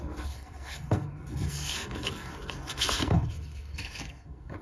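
Kraft paper wrapping rustling and crinkling as a small packet is unwrapped by hand, with two sharp taps, one about a second in and a louder one a little past three seconds.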